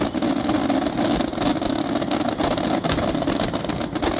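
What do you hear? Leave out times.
Pirotecnica San Severo aerial firework shells going off in a dense barrage, bursts following so closely that they merge into a continuous rumble with crackle.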